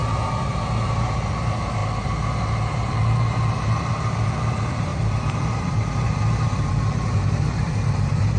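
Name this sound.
car engine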